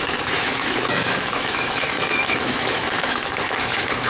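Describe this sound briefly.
Creamy shrimp sauce poured from a pan onto fettuccine in a pot, over a steady sizzling hiss.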